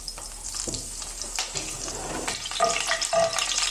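Curry leaves sizzling and crackling in hot coconut oil in a cast-iron skillet, growing louder, with sharp pops, while a wooden spoon stirs them in the pan.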